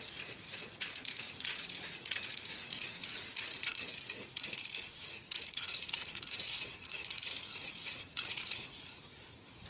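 Aerosol spray can of chrome paint hissing in a string of short and longer bursts, stopping about nine seconds in.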